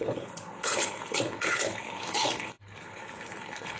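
Steel ladle scraping and clicking against a wok while stirring vegetables in a thin sauce, a rapid run of scrapes through the first three seconds. Then it cuts off sharply, leaving a faint steady hiss of the sauce simmering.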